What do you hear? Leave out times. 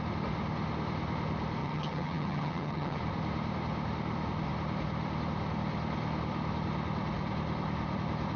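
Caterpillar 955 track loader's diesel engine idling steadily.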